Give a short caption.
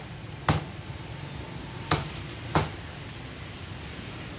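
Heavy meat cleaver chopping through crisp-skinned roast pork onto a thick round wooden chopping block.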